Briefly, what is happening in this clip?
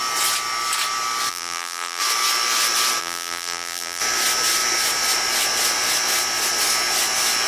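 Handheld electric air-cleaning tool running steadily, a motor whine over a strong rush of air, used to clear dust from a mini split's dirty mesh air filter.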